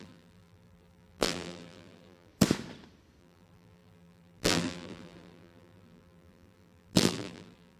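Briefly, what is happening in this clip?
A 500-gram aerial repeater firework cake, AAH Fireworks 'The Fast Life', firing shot after shot.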